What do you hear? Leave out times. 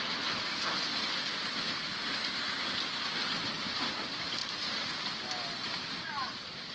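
Rushing roar of a muddy flash flood carrying debris.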